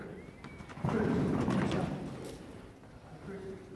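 A person's voice calling out loudly for about a second, a handler's command to a dog running an agility course, over running footfalls on the arena's sand floor.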